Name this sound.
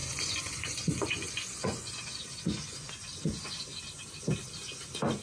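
kitchen utensils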